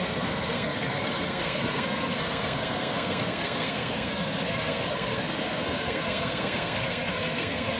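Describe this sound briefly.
Water rushing steadily over a weir spillway, an even noise of pouring white water.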